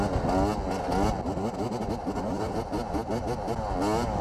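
Yamaha YZ250 two-stroke dirt bike engine revving hard, its pitch rising and falling again and again as the throttle is worked through a wheelie.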